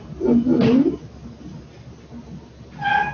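Domestic cat meowing: a short high meow at the start, a lower, bending meow about half a second in, and another short high meow near the end.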